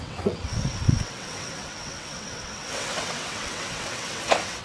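A few hard knocks of river stones being set down against each other in the first second, then a steady high-pitched insect drone, with a rustle in the last couple of seconds.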